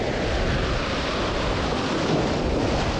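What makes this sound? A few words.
ocean surf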